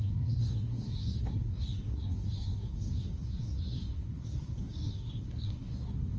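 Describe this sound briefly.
Small birds chirping and twittering in a dense run of short, high calls, over a low steady rumble.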